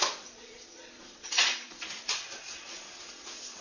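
Cardboard boxes being handled and shifted: four short scraping rustles, the loudest about one and a half seconds in, over a faint steady hum.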